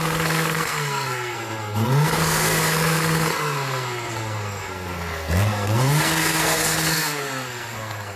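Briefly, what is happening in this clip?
Handheld cut-off saw (chop saw) cutting through a metal fence. Its motor speed sags several times as the blade bites and snaps back up between cuts.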